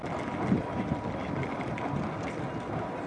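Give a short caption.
Old red electric rack railcar of the Pilatus Railway running on its steep Locher rack track: a steady rumbling rattle.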